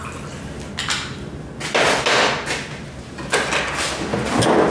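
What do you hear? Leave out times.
Footsteps and handling noises of a person moving about a room.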